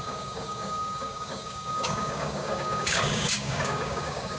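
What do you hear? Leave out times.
90-ton V&O open-back inclinable mechanical punch press running.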